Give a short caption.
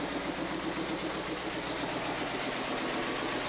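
1990 Cadillac Sedan DeVille's 4.5-litre V8 idling steadily.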